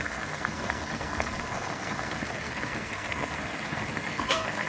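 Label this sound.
cooking pan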